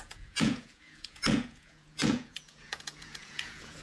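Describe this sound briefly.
Club hammer striking wooden wedges driven into a log to split it lengthways.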